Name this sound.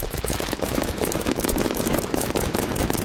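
clicking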